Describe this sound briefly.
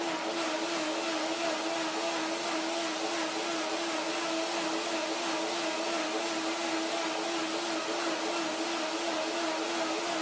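Countertop jug blender running at high speed, blending unsoaked peanuts with banana, spices and water into a curry peanut cream. The motor holds one steady, loud pitch throughout.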